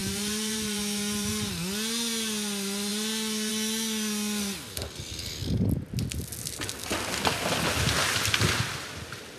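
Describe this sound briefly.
Two-stroke chainsaw running at full throttle in a felling cut at the base of a tree, dipping briefly under load a few times.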